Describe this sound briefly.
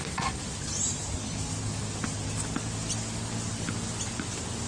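Tennis ball being hit with a racket on an outdoor hard court.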